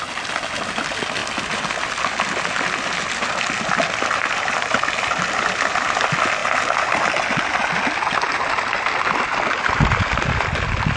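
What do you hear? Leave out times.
Garden fountain jet splashing into its basin.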